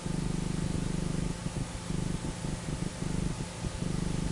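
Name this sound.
electrical hum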